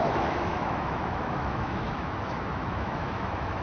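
Steady roadway traffic noise, a continuous hum of cars and tyres on the road, a little louder at the start.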